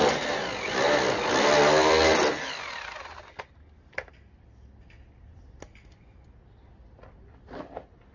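Corded drill fitted with a chisel bit running hard for about three seconds against a rusted steel sliding-door sill rail, its motor pitch wavering under load, then winding down. A few light knocks follow.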